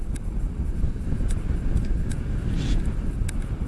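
Wind rushing over a selfie-stick camera's microphone in paraglider flight: a steady, loud low rumble with a few faint ticks.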